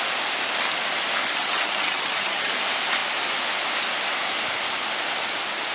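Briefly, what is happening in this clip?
Wind through riverside trees and grass: a steady, even hiss.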